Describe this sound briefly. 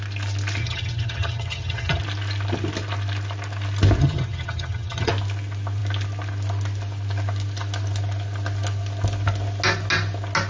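Egg white with diced tomato and spring onion frying gently in an oiled nonstick griddle pan over low heat, with a fork clicking and scraping against the pan now and then. A steady low hum runs underneath.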